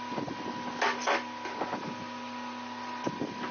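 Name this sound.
shop vacuum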